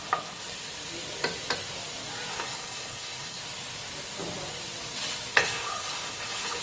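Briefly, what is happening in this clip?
Chicken, broccoli and green beans stir-frying in a pot: a steady sizzle, with a wooden spatula knocking and scraping against the pot a dozen or so times at uneven intervals.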